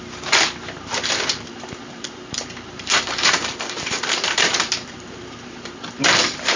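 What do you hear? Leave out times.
Crinkly plastic snack bag crackling in irregular bursts as it is handled.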